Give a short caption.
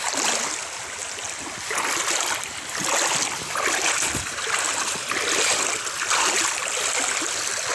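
Legs wading through a shallow, rocky river: water sloshing and splashing in an uneven rhythm of steps over the steady rush of the stream.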